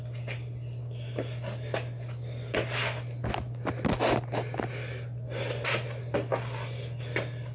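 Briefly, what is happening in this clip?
Footsteps and scattered knocks and clunks of a person moving about among gym weights, over a steady low hum. The knocks come in clusters.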